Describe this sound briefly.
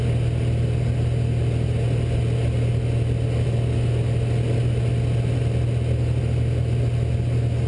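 Rotax 912 flat-four aircraft engine, fitted with an AeroInjector, running steadily in flight and heard from inside the cockpit along with the propeller and airflow.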